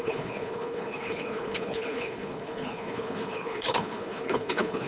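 A Phillips screwdriver and screw clicking lightly against the metal bracket of a dash screen, twice, about four seconds in, over a steady faint hum.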